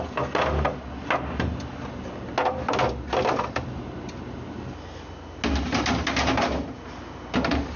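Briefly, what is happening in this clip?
Clear plastic storage bins and food containers being set onto and slid along glass fridge shelves: clusters of clattering knocks and clinks of plastic and glass, coming in bursts with short pauses between.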